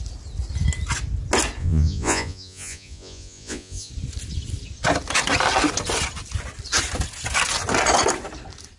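Styrofoam packing rubbing and squeaking as the drill press's cast-iron parts are worked out of it, after a few sharp knocks of parts being handled. A low wind rumble on the microphone runs underneath.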